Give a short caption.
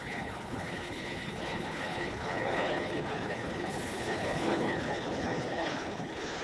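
Airbus A320's twin IAE V2500 turbofans at takeoff thrust during the takeoff roll and climb-out.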